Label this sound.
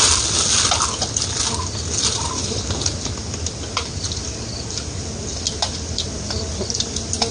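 plastic bag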